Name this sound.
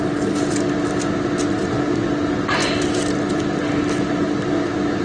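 kitten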